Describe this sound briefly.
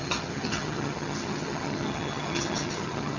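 Steady street traffic noise with vehicle horns honking.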